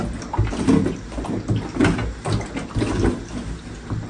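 Scattered light knocks and clicks with handling rustle, from someone moving about a bathroom and handling things.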